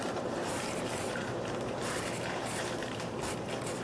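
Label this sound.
drawing on paper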